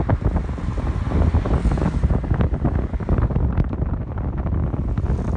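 Wind buffeting the microphone: a loud, gusty low rumble with many small crackles.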